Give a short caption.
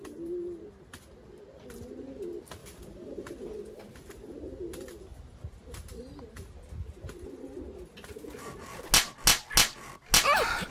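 Pigeons cooing: a long run of low, repeated coos.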